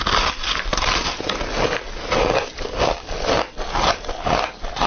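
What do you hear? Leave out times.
Close-miked crunching and chewing of frozen ice chunks dusted with powder, a dense run of sharp, irregular crunches as each mouthful is bitten and ground down.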